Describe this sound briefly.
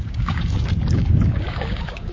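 Canoe paddling: water splashing and dripping off the paddle blade as it strokes through the water.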